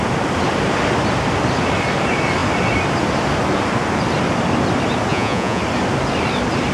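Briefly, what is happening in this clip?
Steady rushing outdoor background noise, with a few faint, brief high chirps now and then.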